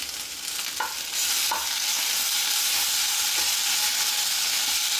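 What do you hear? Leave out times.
Sliced vegetables with tomato ketchup sizzling in a non-stick frying pan while being stirred with a wooden spoon.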